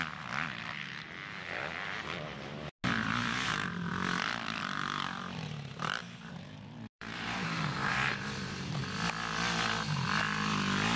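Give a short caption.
Sport quad ATV engines revving hard and easing off again and again as the quads race over a dirt motocross track, the pitch rising and falling with each throttle change.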